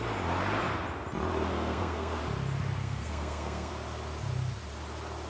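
Motorcycle engine running close by, its pitch stepping up and down several times as it revs.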